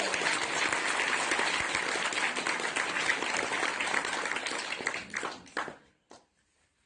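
Audience applauding: dense clapping that dies away about five and a half seconds in, leaving a few last scattered claps.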